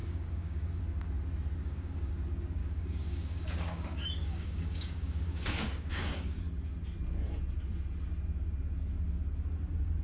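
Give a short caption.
Cabin sound of a LiAZ 5292.67 city bus with a YaMZ-53624 natural-gas engine driving along.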